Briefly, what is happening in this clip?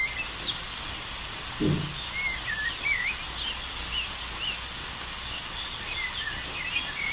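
Birds chirping in short, scattered clusters over a steady faint background hiss, with two brief low thumps late on.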